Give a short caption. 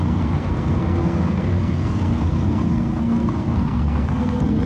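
An engine running steadily at an even speed, a constant low hum.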